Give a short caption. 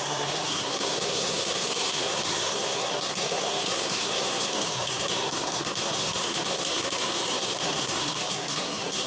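Stihl two-stroke chainsaw idling steadily after being let off the throttle, with a few light clicks and knocks.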